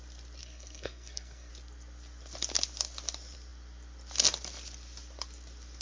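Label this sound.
snack bag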